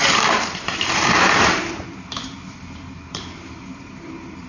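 Two short bursts of crinkly rustling from wrapping being handled, then quiet with a couple of faint clicks.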